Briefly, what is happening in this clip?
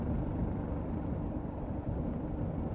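Honda Shadow 1100 V-twin motorcycle engine running under way with a steady drone.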